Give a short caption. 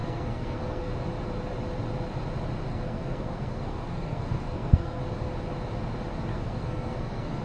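Steady low hum of an SUV idling with its ventilation fan running, heard from inside the cabin.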